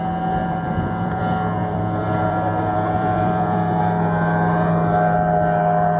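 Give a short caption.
Motorboat engine running at a steady pitch, growing steadily louder.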